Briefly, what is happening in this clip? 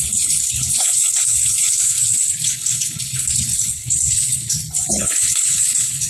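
Onion, garlic and ginger sizzling in hot olive oil in a stainless steel pot, stirred with a wooden spatula that scrapes and knocks against the pot.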